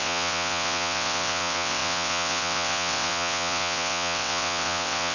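Small mountain stream cascading over rocks: a steady rush of water.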